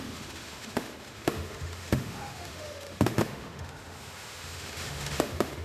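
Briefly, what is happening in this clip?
An aerial fireworks display.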